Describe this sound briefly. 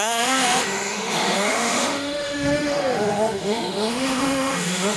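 Several 1/5-scale RC racing trucks' small two-stroke petrol engines running together, revving up and falling off again and again as the trucks accelerate and brake around the dirt track.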